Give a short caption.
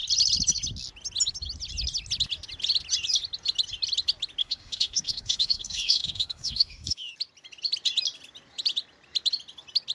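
Several European goldfinches chattering together, a dense unbroken run of quick high chirps and twitters.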